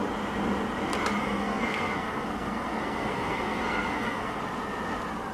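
Emergency vehicle siren wailing, its pitch slowly rising and falling, over a steady hiss of rain, with a few faint sharp clicks.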